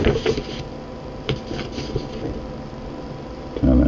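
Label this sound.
handling noise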